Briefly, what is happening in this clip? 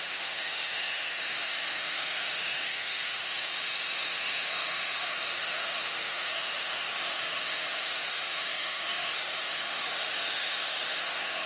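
CNC gantry plasma cutting machine's single plasma torch cutting steel plate: the arc and its gas jet make a steady, high hiss without a break.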